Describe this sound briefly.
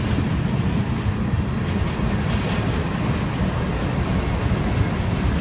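Mixed freight cars of a passing Norfolk Southern freight train rolling by: a steady low rumble of steel wheels on the rails.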